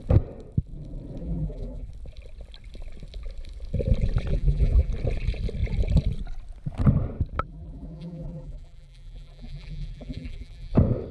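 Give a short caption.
Water moving around an underwater camera.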